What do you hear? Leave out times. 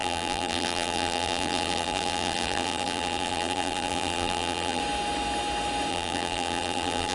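Mini lathe running with a steady whine while a spring-mounted parting tool cuts off a 1-1/4 inch 1018 steel rod.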